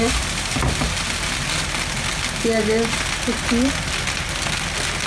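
Egg fried rice sizzling steadily in a hot oiled frying pan as a spatula stirs it, with a knock of the spatula against the pan about half a second in.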